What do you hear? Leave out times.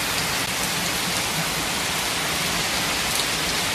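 Steady rain falling, an even hiss that does not change, with a few faint scattered drop ticks.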